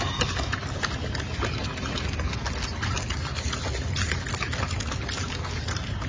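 Golden snub-nosed monkeys chewing and handling fruit and vegetables, with many irregular small crunching clicks over a steady low hum.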